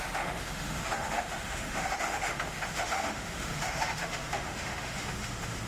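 Dump truck's diesel engine running steadily while its tipper bed rises and a load of rocks and soil pours out, the rubble clattering and crunching as it slides onto the pile.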